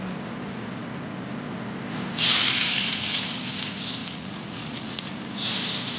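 Food sizzling and crackling in hot oil in a pan, starting suddenly about a third of the way in, easing, then flaring again, over a steady background hum.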